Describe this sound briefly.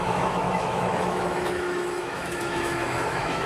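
Sagami Railway New 7000 series electric train with Hitachi GTO-VVVF traction control, running between stations: steady running noise with several steady whining tones.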